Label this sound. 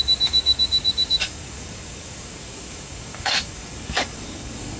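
camera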